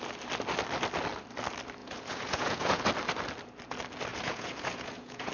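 Zip-top plastic bag being shaken by hand, with coated rice cereal squares and powdered sugar inside. The bag crinkles and the cereal rattles in a steady, irregular clatter.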